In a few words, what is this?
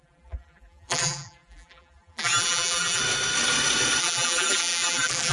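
Lego mechanism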